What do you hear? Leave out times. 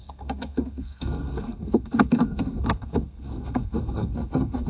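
Screwdriver turning a Torx screw out of the BMW E36 instrument cluster mounting.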